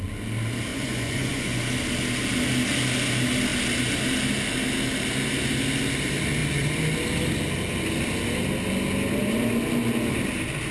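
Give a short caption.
Engines of a Motion Powerboats 43GT catamaran, heard from the bow.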